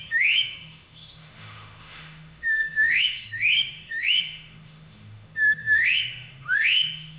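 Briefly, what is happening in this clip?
Caged northern mockingbird singing, repeating each phrase several times before switching to a new one. First come groups of quick rising whistled notes.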